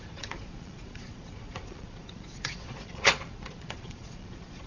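A few faint, short plastic clicks and taps, the loudest about three seconds in, as a foam dart is handled at the loading chamber of a Nerf Doomlands Vagabond blaster.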